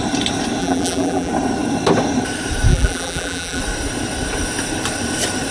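Food cooking in a cast-iron Dutch oven on a gas camp stove: a steady hiss with a few faint ticks. A single sharp clink comes a little over one and a half seconds in, followed by a couple of soft low thumps.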